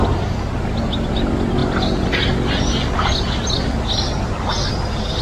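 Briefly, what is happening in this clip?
Birds chirping in many short, high calls over a steady low rumble of background noise.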